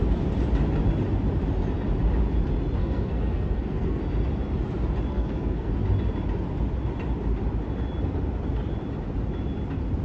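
R142 subway train running through the station, a steady wheel-and-track rumble with some clickety-clack that slowly fades.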